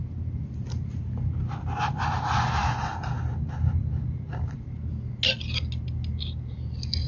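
A thin plastic background sheet being handled against the glass tank: soft rubbing and crinkling, with its clear protective film peeling, and scattered sharp clicks and crackles. The loudest click comes about halfway through and a few more come near the end.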